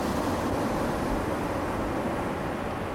Qianzhouzi, 淡水區, New Taipei City - At the beach
On the beach, Sound of the waves
Zoom H2n MS+XY